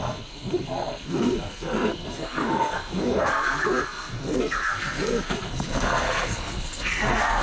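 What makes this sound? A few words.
monkey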